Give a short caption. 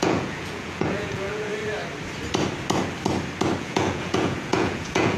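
Heavy meat cleaver chopping mutton into small pieces on a round wooden chopping block.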